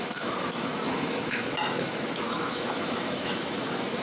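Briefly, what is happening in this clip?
Metal spoon clinking against a ceramic bowl while eating.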